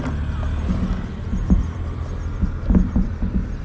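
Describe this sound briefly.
Low, steady rumble of street traffic.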